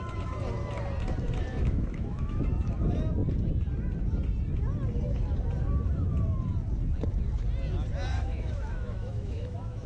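Indistinct voices of players and spectators chattering and calling out, over a steady low rumble of wind on the microphone.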